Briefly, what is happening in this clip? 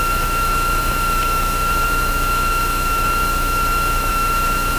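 Extra 300L's six-cylinder Lycoming engine and propeller running steadily at low taxi power, an even drone with a constant high-pitched whine over it.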